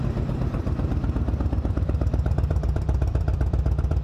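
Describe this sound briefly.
A 2018 Yamaha Star Venture's V-twin engine being started.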